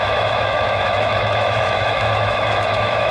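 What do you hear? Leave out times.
Airbus A320's CFM56 turbofan engines at take-off power, a steady jet roar with a whining tone, as the airliner accelerates down a rain-soaked runway.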